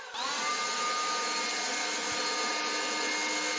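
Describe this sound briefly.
DeWalt 20V MAX XR brushless cordless leaf blower revved in short trigger pulls, its whine rising and falling.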